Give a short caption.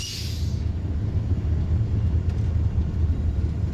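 Diesel locomotive running with a steady low engine drone and rail noise, heard from the cab.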